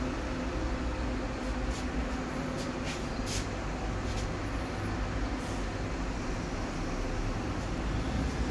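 Steady street traffic rumble with a low engine hum, and a few short clicks over it.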